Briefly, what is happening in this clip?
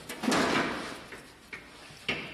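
An aftermarket flat fender being pushed and shifted against a Jeep CJ7's body while it is fitted.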